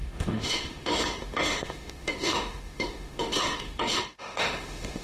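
A curved hand blade chopping at a coconut's husk to strip it, a sharp strike roughly every half second as the fibres are hacked and torn away. Near the end, after a break, a metal clink and a brief ringing, a steel spoon against an aluminium pot.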